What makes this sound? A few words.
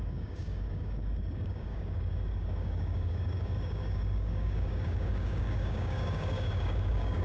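freight train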